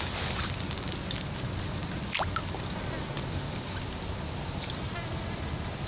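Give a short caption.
Insects keep up one steady, high-pitched whine.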